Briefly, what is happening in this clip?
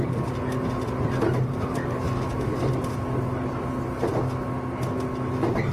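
JR 115 series electric train running, heard inside the front car: a steady hum with scattered knocks from the wheels on the track.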